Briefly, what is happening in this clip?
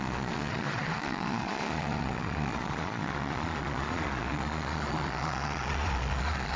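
Road traffic on a multi-lane road: cars and a city bus passing with steady tyre and engine noise.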